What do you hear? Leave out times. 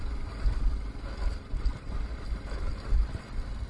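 Motorcycle engine running under way as the bike is ridden, picked up by an action camera's microphone on the handlebar.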